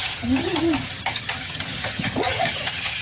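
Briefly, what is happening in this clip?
Remote-controlled toy boxing robots whirring as their electric motors drive the punching arms, with rapid clicking of plastic gears and hits.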